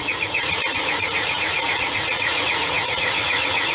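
Metal lathe parting off a cast-iron cylinder cover, the parting tool cutting with a high-pitched, rapidly repeating chirp over the hum of the running machine.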